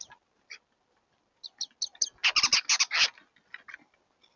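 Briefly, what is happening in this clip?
European starlings giving harsh, chattering calls in short bursts.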